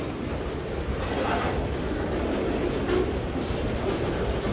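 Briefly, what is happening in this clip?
Boxcars of a freight train rolling past close by: a steady rumble of steel wheels on rail.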